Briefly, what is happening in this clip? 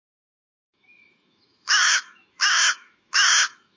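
Carrion crow cawing.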